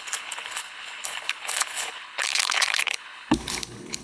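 Foil-wrapped trading-card packs and the cardboard hobby box being handled, crinkling and crackling with scattered small clicks. A louder burst of crinkling comes about two and a half seconds in.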